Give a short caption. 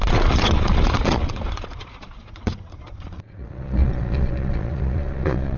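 Dashcam audio of car crashes.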